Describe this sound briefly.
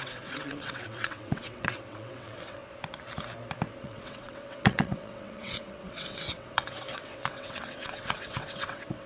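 Metal spoon stirring and scraping cocoa powder and milk into a thick paste in a bowl: irregular clicks and scrapes of the spoon against the bowl. A steady hum runs underneath.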